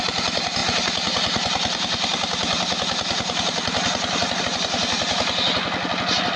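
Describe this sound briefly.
Homemade circular sawmill ripping albasia (sengon) timber: the big saw blade hisses through the wood while the engine driving it by V-belts runs steadily underneath.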